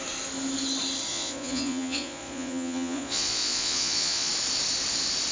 Factory sounds
machinery, mechanical, factory, industrial, hydraulics, machine, metal, field-recording, pneumatics